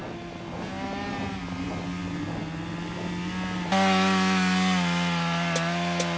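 Two-stroke chainsaw running, first as a quieter steady hum, then suddenly loud about three and a half seconds in as it cuts into lake ice at high revs. The engine note sags and picks up again under the load of the cut.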